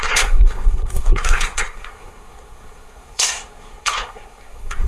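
Steel parts clanking and clinking as a fabricated cross member and its bolts are handled and fitted against a steel engine cradle: several separate metallic knocks, some with a short ringing, over a low rumble in the first half.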